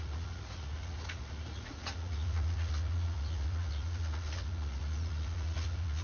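Domestic pigeons cooing in a loft over a low steady hum, with a few light clicks.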